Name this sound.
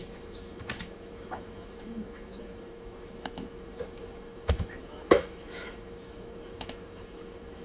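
computer keyboard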